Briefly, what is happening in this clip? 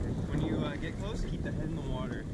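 Wind buffeting the microphone: a steady low rumble, with faint voices in the background.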